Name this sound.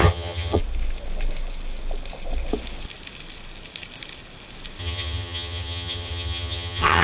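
water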